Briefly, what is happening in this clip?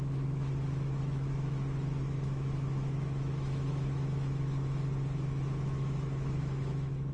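Helicopter in flight: steady engine and rotor noise with a strong, even low hum.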